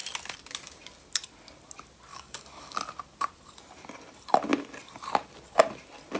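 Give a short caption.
Someone chewing and biting a block of dry white clay.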